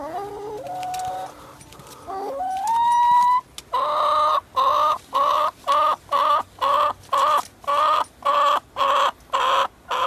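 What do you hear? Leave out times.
Barred Rock hen calling loudly and insistently.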